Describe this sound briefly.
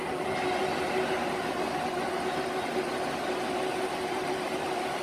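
Full-automatic mini round silage baler running: a loud, steady mechanical drone with a constant hum.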